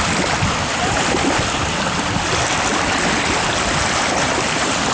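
Small waves on a choppy river lapping and splashing at the shore, a steady wash of water.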